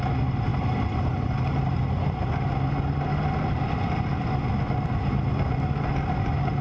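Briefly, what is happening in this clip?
Sprint car engine heard from the cockpit, running steadily at low speed while rolling in formation.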